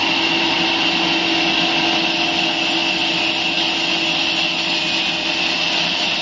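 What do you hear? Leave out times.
Horizontal band sawmill running with its blade cutting lengthwise through a log: a steady machine noise with a constant hum.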